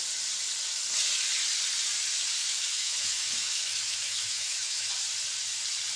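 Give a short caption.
Halved pointed gourds (potol) sizzling in hot mustard oil in a frying pan.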